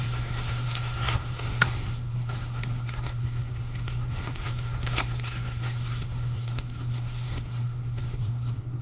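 Bubble wrap crinkling and rustling as hands unwrap and handle plastic-wrapped parts, with scattered crackles and one sharper click about one and a half seconds in, over a steady low hum.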